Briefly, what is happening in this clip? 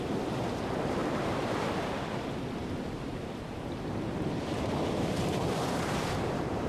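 Ocean surf.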